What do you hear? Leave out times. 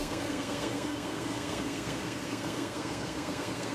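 Continuous abrasive potato peeler running: a steady machine hum with an even noisy wash of potatoes tumbling against the abrasive rollers.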